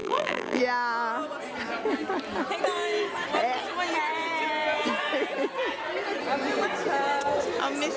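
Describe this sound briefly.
A group of people chatting over one another in a large hall.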